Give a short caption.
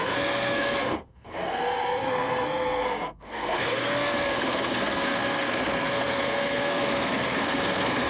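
Whine of an RC crawler truck's electric motor and geartrain pushing through deep snow.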